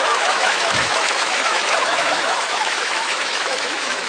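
Studio audience applauding and laughing after a punchline, the clapping slowly dying away toward the end.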